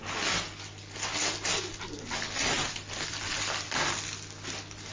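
Wrapping paper rustling and tearing as a present is unwrapped, with several sharp crackles, the loudest about four seconds in.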